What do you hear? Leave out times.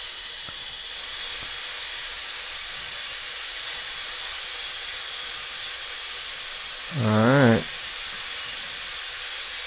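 High-speed dental handpiece with water spray.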